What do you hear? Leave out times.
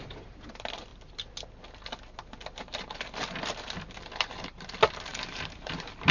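Plastic cooking bags crinkling and rustling as a hot boil-in-the-bag sausage is worked out of them, with scattered small clicks and a few sharper knocks.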